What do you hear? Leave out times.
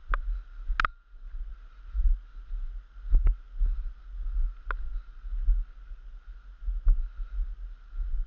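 Footsteps in snow heard through a body-worn action camera.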